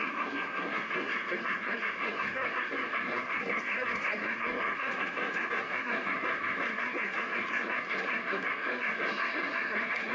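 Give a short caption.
Model steam locomotive sound from a Lionel Legacy PRR B6sb 0-6-0 switcher: an even, steady rhythm of hissing steam chuffs as the locomotive runs.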